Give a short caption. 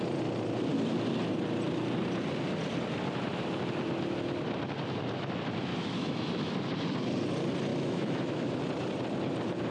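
Twin-engine ProKart running at speed on track, heard from an onboard camera with strong wind noise on the microphone. The engine note comes and goes under the wind.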